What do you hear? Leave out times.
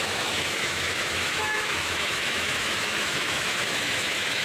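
Heavy monsoon rain pouring on a waterlogged street, a steady hiss.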